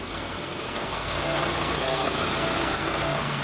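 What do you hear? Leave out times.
Road traffic noise: the engine and tyre rumble of cars and small trucks on the move.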